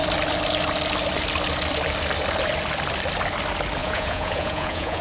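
Steady rush of running water, even and unbroken, with a faint steady hum underneath.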